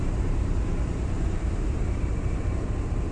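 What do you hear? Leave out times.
Steady drone of a harbour ferry under way, heard on its passenger deck: a low engine rumble beneath a continuous rush of wind and water noise.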